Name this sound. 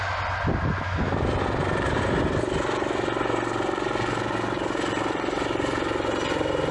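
helicopter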